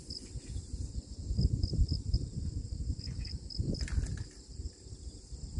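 Insects chirping in short, high-pitched pulses, several a second, coming and going over a low irregular rumble, with a brief sharp knock about three and a half seconds in.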